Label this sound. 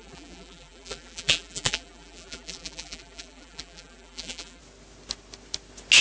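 kitten claws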